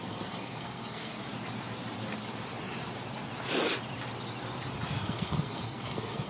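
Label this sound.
horse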